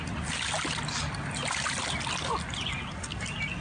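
Shallow water splashing and trickling as a hooked carp flops at the edge of the bank, a few short splashes, the sharpest a little before halfway, over a steady low rumble.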